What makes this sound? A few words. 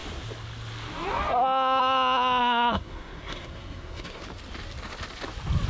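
shout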